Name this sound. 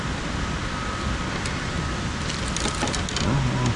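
fishing tackle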